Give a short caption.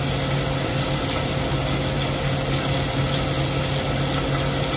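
Water running steadily at a kitchen sink as rice is drained in a strainer, with a low steady hum underneath.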